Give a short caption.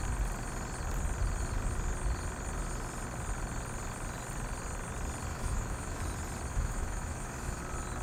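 Wind buffeting the microphone: a low rumble that rises and falls unevenly, over a steady high-pitched drone.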